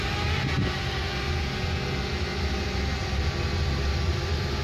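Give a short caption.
DJI Spark quadcopter flying overhead, its propellers giving a steady whine of several mixed tones over a low outdoor rumble.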